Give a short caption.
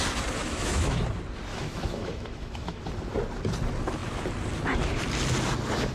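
Plastic trash bags rustling and items shifting and knocking inside a dumpster as a heavy bag is hauled out, with wind-like noise on the microphone.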